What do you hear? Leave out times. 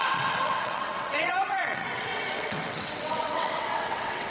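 Indoor volleyball game in a large gym: players' voices calling and chattering, with thuds of the ball being hit and bounced, echoing off the hall.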